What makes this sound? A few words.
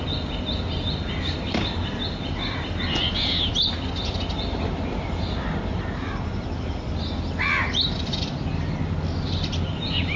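bird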